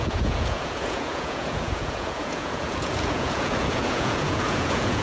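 Ocean surf washing over a rocky shore as a steady rush that swells louder in the second half, with low wind rumble on the microphone near the start.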